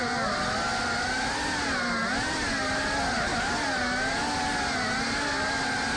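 GEPRC Cinelog 35 cinewhoop FPV drone's brushless motors and ducted 3.5-inch propellers whining loudly, the pitch rising and falling continually as the throttle changes through tight manoeuvres.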